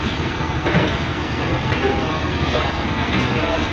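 Steady outdoor background noise with faint, indistinct voices, and one brief knock about a second in.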